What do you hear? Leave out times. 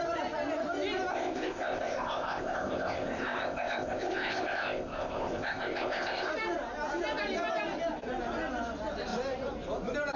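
Dense crowd chatter: many voices talking and calling over one another at close range, continuously.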